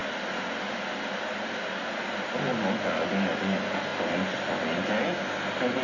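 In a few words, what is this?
radio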